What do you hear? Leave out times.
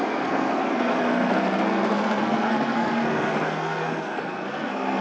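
Honda ST1100 motorcycle riding at freeway speed: a steady rush of wind and road noise, with the V4 engine's hum underneath.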